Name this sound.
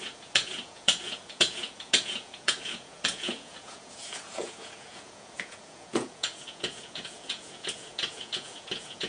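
ink tapping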